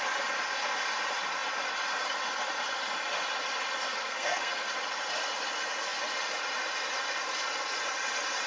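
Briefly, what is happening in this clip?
Steam locomotives and their trains passing on double track, a steady mix of running noise and steam hiss.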